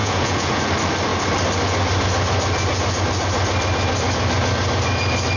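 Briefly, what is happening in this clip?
Freight train passing at close range.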